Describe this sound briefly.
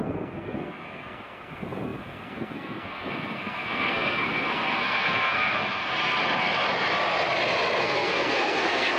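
Boeing 737-800's CFM56-7B turbofan engines at takeoff thrust as the jet climbs out past.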